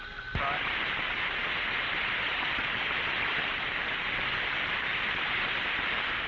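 Steady hiss of radio static on the Mercury capsule's voice link, cut off above the upper midrange like an old band-limited channel. The first moment is quieter with a faint steady tone, then a click under half a second in as the full hiss comes back.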